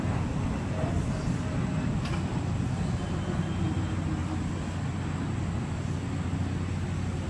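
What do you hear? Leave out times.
NJ Transit bi-level commuter train rolling past, a steady rumble of wheels on rail with a low hum.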